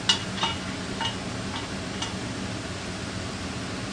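About five light metallic clicks in the first couple of seconds as a thread tap in its tap wrench is handled against an aluminium intake manifold, over a steady low hum of shop background noise.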